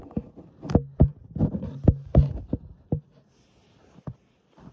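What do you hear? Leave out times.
Irregular knocks and clatter of a camera being handled and set in place, mixed with footsteps in snow.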